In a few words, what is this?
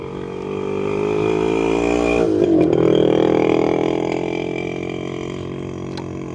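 motorcycle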